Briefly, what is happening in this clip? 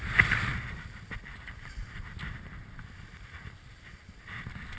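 Skis running through deep powder snow: a soft swishing hiss that swells on several turns, with a handful of sharp knocks and clicks scattered through.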